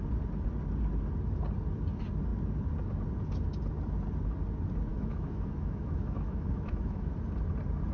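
Cabin noise of a Boeing 737-800 rolling out on the runway after landing: a loud, steady low rumble from the wheels on the runway and the CFM56-7B engines, with a faint steady whine and a couple of light clicks.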